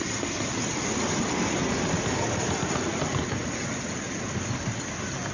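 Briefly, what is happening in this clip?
Miniature steam locomotive running along the track, heard from just behind the engine: wheels rolling on the rails under a steady hiss of steam.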